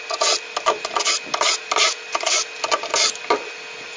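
Cordless drill-driver backing screws out of an aluminium sheet fastened to a chipboard spoilboard, in a fast run of short whirring, rasping bursts, with a faint steady hum beneath. The bursts stop shortly before the end.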